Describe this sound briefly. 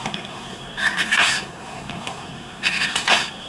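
A chef's knife chopping bell peppers on a wooden cutting board.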